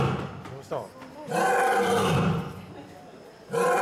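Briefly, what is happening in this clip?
A lioness roaring.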